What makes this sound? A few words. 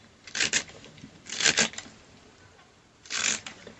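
cabbage slicing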